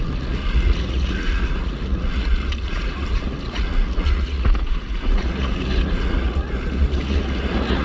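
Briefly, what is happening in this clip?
Sea water lapping and splashing around a stand-up paddleboard, with wind noise on the microphone.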